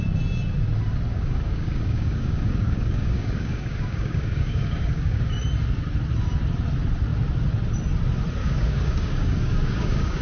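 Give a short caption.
Steady rumble of city road traffic, cars and heavier vehicles passing, growing a little louder about half-way through. A brief high, pitched tone sounds about half-way through.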